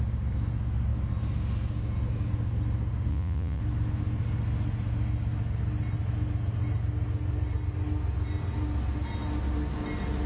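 Diesel engines of an approaching Union Pacific freight train's locomotives running, a steady low rumble, with a little more hiss near the end as the train nears.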